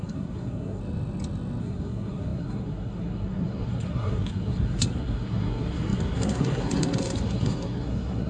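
Road traffic heard from inside a car's cabin: a steady low engine rumble, with a hissing swell of noise about five and a half to six and a half seconds in as oncoming trucks pass close by, and one sharp click about four and a half seconds in.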